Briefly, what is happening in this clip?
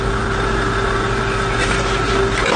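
Hands handling plastic packaging and skateboard parts on a desk: a few bursts of rustling.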